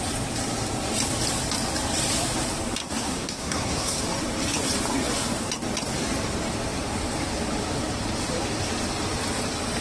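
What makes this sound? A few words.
ladle stirring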